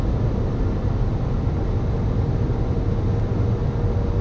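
Car at full throttle at about 190–200 km/h: a steady, loud low drone of turbocharged petrol engine, wind and road noise with no gear change.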